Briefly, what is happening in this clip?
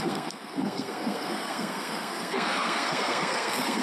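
Town street traffic and road noise heard from a moving bicycle, with cars and a truck running close by. The sound changes abruptly several times, as short stretches are cut together.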